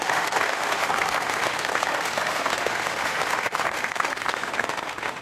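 Large crowd applauding with dense clapping that dies down over the last second or so.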